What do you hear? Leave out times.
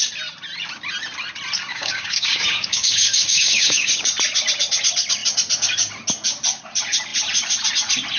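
Budgerigars chattering and chirping.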